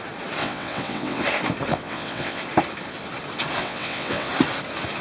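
A caver climbing through a scaffolded shaft: irregular knocks and scrapes of hands and boots on the scaffold tubes, with clothing rustle, and a few sharper knocks near the end.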